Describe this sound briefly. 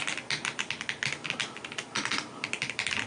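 Typing on a FEKER K75 mechanical keyboard with factory-lubed Corgi linear switches and PBT keycaps: a fast, continuous clatter of keystrokes.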